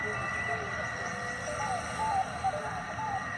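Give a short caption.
Soundtrack of a TV drama clip.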